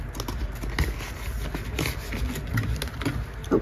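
Light rustling and scattered soft clicks of paper banknotes and a binder's clear plastic cash pocket being handled.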